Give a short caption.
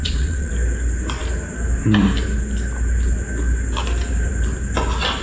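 Metal spoon and fork clinking and scraping on a ceramic plate while eating, a handful of separate light clicks, over a steady faint hum.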